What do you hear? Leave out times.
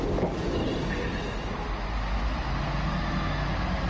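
Diesel multiple unit running slowly into a station platform, its underfloor diesel engines giving a steady low drone.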